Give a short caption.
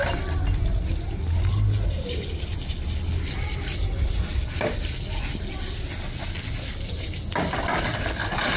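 Dishes being washed by hand in a plastic basin.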